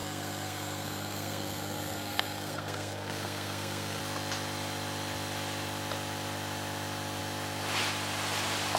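Steady mains hum from an old 125 W choke ballast powering a lit 1970 Tesla RVL 125W mercury vapour lamp. One sharp click comes about two and a half seconds in, and a brief rustle near the end.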